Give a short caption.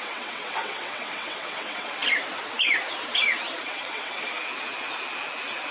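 Bird calls: sharp, downward-slurred notes in quick groups of three to five, repeated several times.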